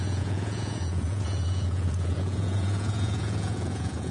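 Road noise from riding on the back of a motorbike or scooter: wind rumbling steadily on the microphone over the running two-wheeler and passing traffic.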